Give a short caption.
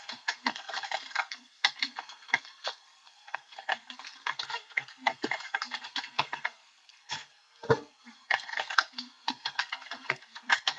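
Typing on a computer keyboard.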